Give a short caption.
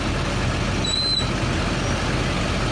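Heavy diesel engines of a school bus and a tow truck running steadily at close range.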